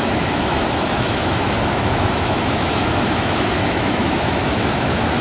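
Steady rush of ocean surf with wind, an even wash of noise with no distinct breaks or impacts.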